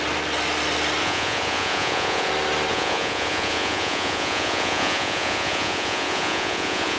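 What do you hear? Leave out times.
The engine and propeller of a light high-wing plane in flight, a steady drone heard inside the cabin.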